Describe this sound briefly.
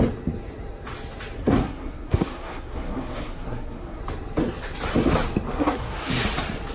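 Cardboard box being patted and scratched at its top: scattered taps and knocks.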